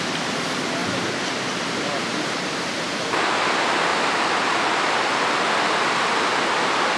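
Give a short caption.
Mountain river rushing over rocks in white-water rapids.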